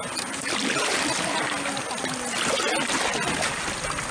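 Water splashing and trickling as a bamboo pole is stroked through the water beside a bamboo raft.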